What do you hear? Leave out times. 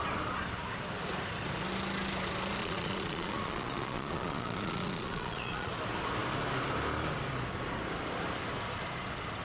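Motorcycle street traffic heard from a moving motorcycle: a steady mix of small motorcycle and tricycle engines running, their pitch rising and falling as they speed up and slow down.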